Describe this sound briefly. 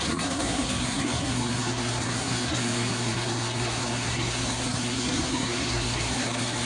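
Case IH 2166 Axial-Flow combine running, a steady diesel engine hum over a wide machine noise.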